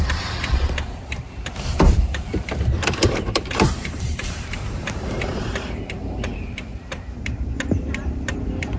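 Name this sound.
turn signal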